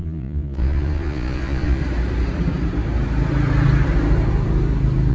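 Steady low engine rumble of passing road traffic, swelling about three and a half seconds in.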